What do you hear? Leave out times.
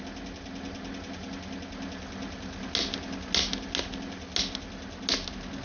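Footsteps and white-cane taps on a hard pavement: sharp, irregular clicks.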